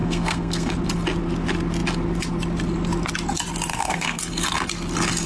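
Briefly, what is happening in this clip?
Thin sheets of ice being bitten and chewed close to the microphone: a dense, continuous run of sharp crackling snaps and crunches. A steady low hum sits underneath.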